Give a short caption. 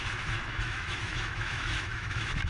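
Giant Trance Advanced mountain bike riding fast over a rough stony track: tyre rumble and wind rushing over the camera microphone, with frequent knocks and rattles as the bike hits stones.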